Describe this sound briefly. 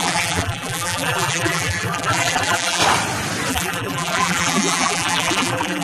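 Small waves lapping at the edge of a sandy beach, an even wash of water sound, with faint voices now and then.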